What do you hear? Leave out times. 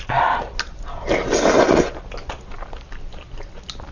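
Close-miked eating sounds.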